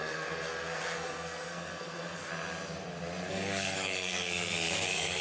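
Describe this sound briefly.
Speedway motorcycles' 500cc single-cylinder methanol engines racing round the oval, several engine notes rising and falling as the riders throttle through the bends and down the straights.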